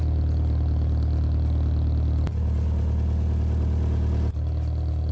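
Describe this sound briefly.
Alfa Romeo 147 engine on a cold start.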